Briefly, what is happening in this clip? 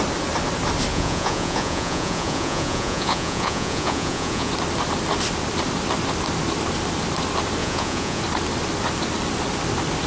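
Fountain pen nib writing on kraft paper: faint scratching and small irregular ticks with each stroke, over a steady faint hiss.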